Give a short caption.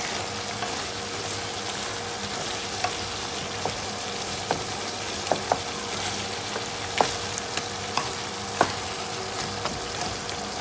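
Lamb stew sizzling steadily in an open frying pan.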